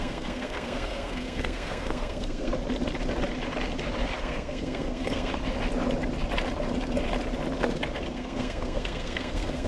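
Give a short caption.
Mountain bike rolling along a packed-dirt singletrack trail. The tyres keep up a steady humming buzz on the dirt, the bike gives frequent small rattles and clicks over bumps and roots, and wind rumbles on the microphone.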